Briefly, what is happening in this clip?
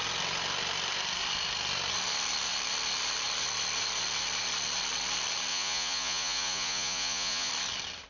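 Einhell Power X-Change 18 V cordless jigsaw cutting into a thick piece of timber on its exact (pendulum-off) setting.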